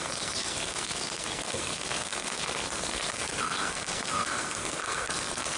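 Steady outdoor background noise with a few short bird chirps in the second half and scattered faint ticks.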